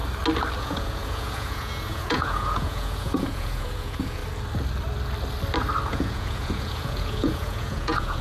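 Stuffed green tomatoes frying in oil in a kadhai while a steel ladle stirs them, with sharp clinks of the ladle against the pan about every one to two seconds.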